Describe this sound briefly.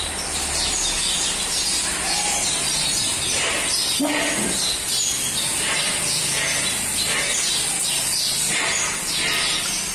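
Small birds chirping steadily in the background, with two short, sharp dog barks.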